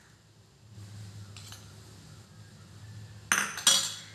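A metal kitchen utensil clinks twice against cookware, two sharp strikes about half a second apart near the end, over a low steady hum.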